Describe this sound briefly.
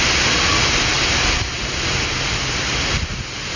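Wind on the microphone.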